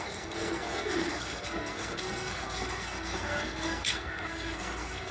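Steel spoon stirring a thick carrot halwa mixture in a stainless steel pan, with a sharp clink of spoon on pan about four seconds in and another near the end.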